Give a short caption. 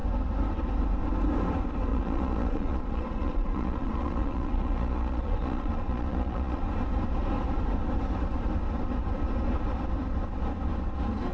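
JR West 221 series electric train running steadily on the line: a constant low rumble of wheels on rail with faint steady tones over it.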